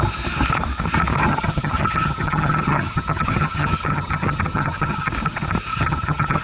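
A head-mounted action camera jostled by the wearer's movement, with rapid, irregular rustling and knocks and a low wind rumble on the microphone, as the wearer moves from the mound back to home plate on a dirt infield.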